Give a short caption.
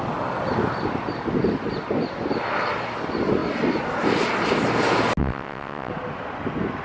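Twin-engine turboprop at takeoff power, engines and propellers running loudly as it climbs out.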